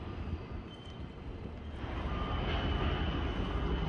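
Steady low outdoor rumble with a faint high whine, growing louder about two seconds in.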